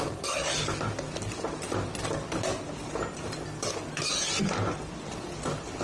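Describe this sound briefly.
A metal spatula scrapes and knocks against a non-stick pan while fried vegetable Manchurian balls are tossed in sauce.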